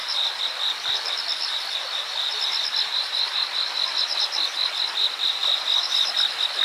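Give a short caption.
Insects singing in the grass: a continuous high-pitched, fast-pulsing trill.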